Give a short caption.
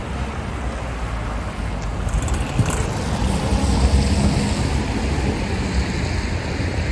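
A car driving past on a wet street, its tyres on the wet asphalt, over a steady rumble of city traffic.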